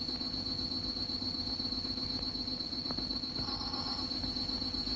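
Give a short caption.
Film soundtrack night ambience of insect-like trilling: a steady high-pitched trill over a low, rapidly pulsing drone.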